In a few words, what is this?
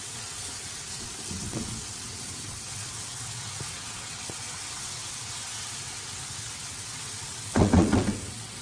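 frying food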